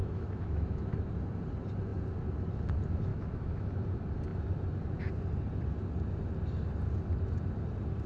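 Moving vehicle's steady low rumble of road, engine and wind noise.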